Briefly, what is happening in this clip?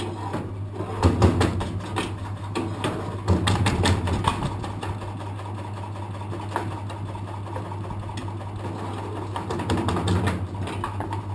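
Electric kindling splitting machine with a 1 hp motor and flywheel running, a steady hum under a rapid mechanical clatter.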